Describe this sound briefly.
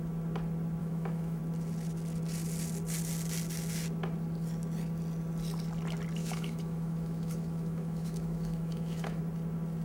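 Wet bandage strips being squeezed out over a bowl of water and pressed and smoothed onto a head, squishing and dripping in a few short bursts over a steady low hum.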